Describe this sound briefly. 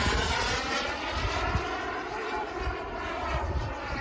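Kingtech 100 gas turbine of a model Scorpion sports jet running in flight as the jet passes overhead.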